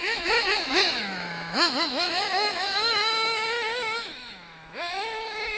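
Hobao Hyper 7 1/8-scale nitro RC buggy engine buzzing at high revs, its pitch wavering as the throttle is worked. It drops to a low idle twice, about a second in and about four seconds in, then revs back up.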